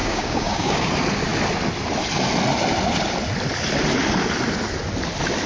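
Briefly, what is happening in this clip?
Rushing wind noise that swells and fades.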